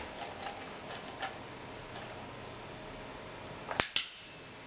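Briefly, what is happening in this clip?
Sharp single clicks from a dog-training clicker.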